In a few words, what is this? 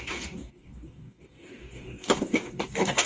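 handling noise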